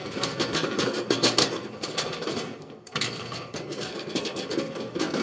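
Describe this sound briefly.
Electric gear motor turning a snowblower chute through a 3D-printed pinion gear meshing with the chute's ring gear: a running motor with a rapid clatter of gear teeth. It runs in two stretches.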